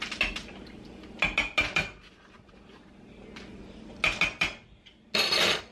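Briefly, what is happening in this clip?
A metal slotted spoon stirring soup in a stainless steel stockpot, clinking and scraping against the pot.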